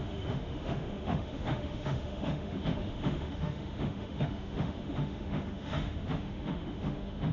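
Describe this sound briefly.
NSWGR 59 class steam locomotive 5917, a 2-8-2, pulling away with its train.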